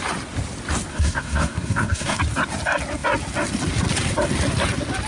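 Puppies panting faintly in short, uneven breaths, loudest about two and a half seconds in, with a brief faint whine near the end.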